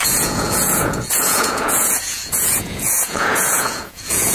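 Aerosol can of black spray paint hissing in about eight short bursts at an even pace, a quick pass laid down with each press of the nozzle.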